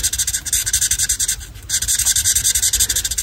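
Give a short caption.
Marker tip scribbling on cardstock in fast back-and-forth colouring strokes.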